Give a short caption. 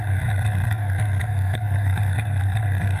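Two-stroke superkart engine idling loud and steady, close to the microphone, while the kart stands still.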